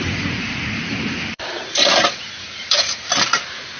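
Shovel blade scraping into soil, three short scrapes in the second half. Before that only a faint, even outdoor background.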